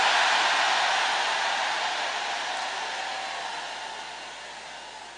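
A large congregation's roar of response, shouts and cheers from thousands of people, loud at the start and fading steadily away over several seconds.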